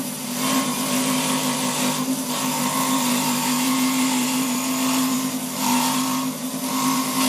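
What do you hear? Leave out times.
Electric scroll saw running with a steady hum, its reciprocating blade cutting through a mulberry wood board; the cutting noise swells and eases as the board is fed and turned.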